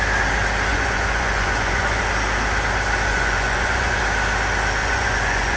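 Truck-mounted crane's diesel engine running steadily as it hoists a shipping container, with a steady higher whine above the engine note.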